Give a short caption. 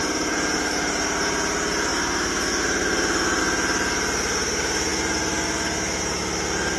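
An engine idling steadily, swelling a little now and then without revving.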